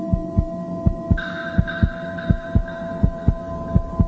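Heartbeat: paired low lub-dub thumps repeating about every three-quarters of a second, over a steady hum. Higher steady tones join the hum about one and a half seconds in.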